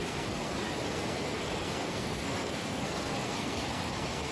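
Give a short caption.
Swollen brown floodwater pouring over a low concrete weir and churning below it: a loud, steady rush of water. The river is in flood, running fast enough that a flood warning has closed the way upstream.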